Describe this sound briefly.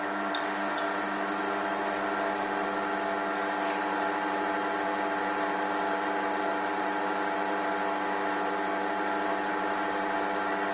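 Homemade lathe running with no load, its chuck and spindle belt-driven by an electric motor: a steady hum made of several even tones.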